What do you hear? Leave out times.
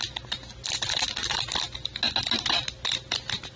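Baseball trading cards being handled.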